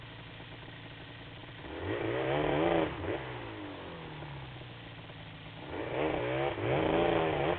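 Yamaha Banshee's two-stroke twin engine revved hard twice, each burst about a second or two long with the pitch wavering up and down, dropping back to a low idle between and after. The quad stays in place on the snowy climb, so the revs are wheelspin on tyres without traction.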